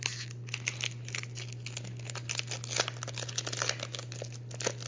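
Foil Pokémon booster pack wrapper crinkling in the hands, a dense run of irregular crackles, over a steady low hum.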